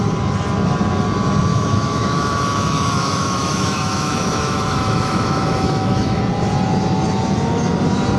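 Flat track racing motorcycle engines running at high revs, their pitch slowly rising and falling.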